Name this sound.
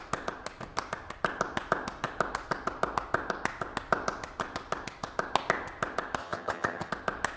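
tapping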